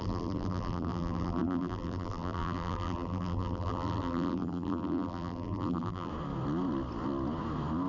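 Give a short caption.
Kawasaki KX450 motocross bike's single-cylinder four-stroke engine being ridden hard, its pitch rising and falling again and again with the throttle and gear changes.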